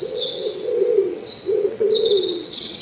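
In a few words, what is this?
birds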